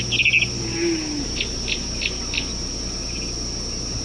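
High chirps from a small animal: a quick burst of rapid chirps just after the start, then four single chirps about a third of a second apart, over a steady hum.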